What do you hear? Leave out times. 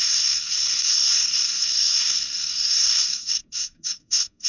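A horned desert viper's high, dry buzzing hiss, in a few short spurts.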